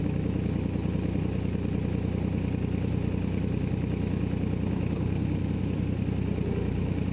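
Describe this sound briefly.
1981 Ford 555 backhoe's engine running steadily as the boom and ditching bucket dig into garden soil.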